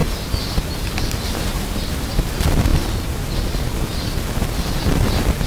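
Many small finches chirping, with short high calls scattered all through, over a steady low rumble.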